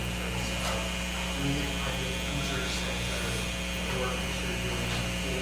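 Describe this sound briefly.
Steady electrical mains hum on the sound feed, with faint, distant speech beneath it: an audience member asking a question away from the microphone.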